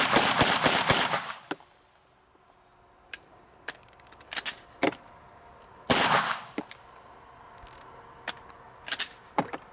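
Glock 17 Gen 3 9mm pistol firing: a quick string of about seven shots, then a few single shots several seconds apart with lighter clicks between them. The pistol is coated in dirt and is having a couple of malfunctions.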